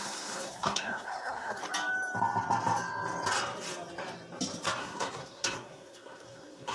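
A rooster crowing in two long calls in the first half, then a run of metal clinks and knocks as a stainless steel lid is fitted into the ice cream mixer's canister.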